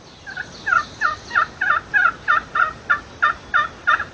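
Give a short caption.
A hand-worked wild turkey call yelping.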